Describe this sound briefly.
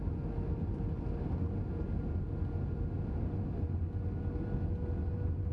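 Airbus A319 cabin noise from a window seat over the wing during the descent to land: a steady rumble of jet engines and rushing air with a steady hum held through it.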